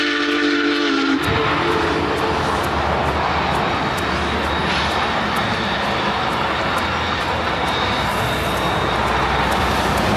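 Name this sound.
steam locomotive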